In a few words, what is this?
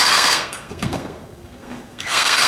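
grease gun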